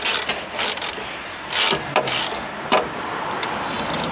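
A wrench clinking as it turns a rusty rear sway bar link nut loose by hand, giving a few sharp metallic clicks at uneven intervals.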